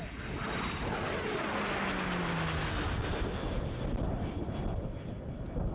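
Single-engine turboprop racing plane flying past in a steep climb: a loud rush of propeller and engine noise, with a high turbine whine that falls in pitch as it goes by.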